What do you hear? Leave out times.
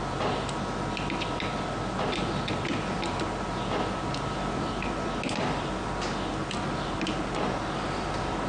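Hand ratchet clicking while the screws of a diesel fuel filter housing lid are worked.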